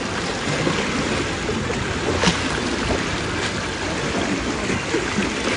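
Seawater washing and splashing around shoreline rocks, a steady rush of surf with one sharper splash about two seconds in.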